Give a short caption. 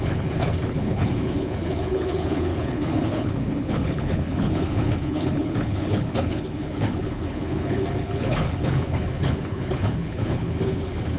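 A rail bike rolling steadily along the railway track: a continuous rumble with a steady hum from the wheels and drive, and irregular clacks scattered throughout.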